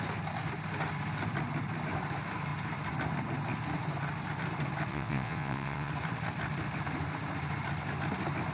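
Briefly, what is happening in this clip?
Small engine of a portable concrete mixer running steadily, its drum turning and churning a gravelly concrete mix with a constant rattle.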